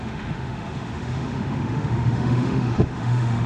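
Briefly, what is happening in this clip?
The 289 cubic-inch four-barrel V8 of a 1965 Ford Mustang GT350 clone running as the car drives and turns toward the listener.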